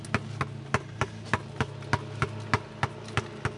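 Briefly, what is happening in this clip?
Basketball dribbled hard on asphalt.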